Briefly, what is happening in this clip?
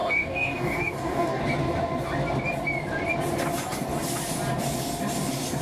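Interior of a Class 318 electric multiple unit running along the line.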